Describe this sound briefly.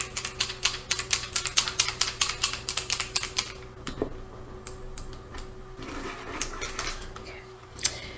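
Paint marker being shaken.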